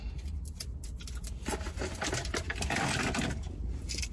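Plastic toy packaging and sticky tape rustling and crinkling in the hands as an action figure's accessories are worked free, with many small clicks and two louder bursts of rustling about two and three seconds in. A low steady hum runs underneath.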